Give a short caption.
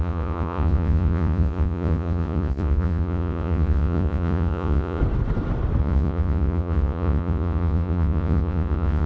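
Wind buffeting the microphone of a scooter riding at road speed, with the scooter's engine faintly underneath, humming and slowly shifting in pitch.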